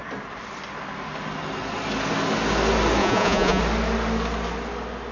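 A motor vehicle passing by: a broad rumbling noise that swells over about two seconds to a peak midway, then fades away.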